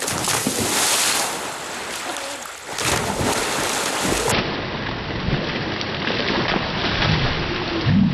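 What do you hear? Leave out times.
People jumping into a pond and thrashing about in the water.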